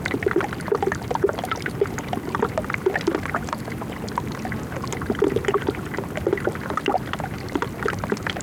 WATRMisc glacier melting and trickling through some rocks TK SASSMKH8020
Ice melting and trickling through some rocks at the edge of a glacier. At the end there is some rockfall happening in the distance.
Microphones: Sennheiser MKH 8020 in SASS
Recorder: Zaxcom Maxx